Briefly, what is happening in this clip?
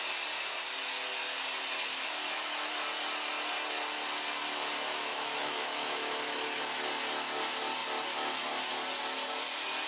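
Hand-held power tool spinning a paint-stripping wheel (wheel brush) against a steel trunk lid, grinding old paint and primer off to bare metal. It gives a steady high-pitched whine over the rasp of the wheel scrubbing the panel, varying slightly as it is pressed and moved.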